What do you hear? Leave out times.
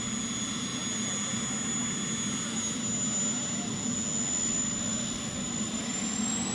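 Jets Munt M210TS model jet turbine in a large-scale RC BAe Hawk, running with a steady high-pitched whine over a low rush.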